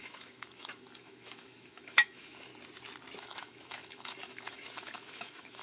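Plates and paper towel handled at a table: scattered small clicks and rustles, with one sharp clink about one and a half seconds in, over a steady low hum.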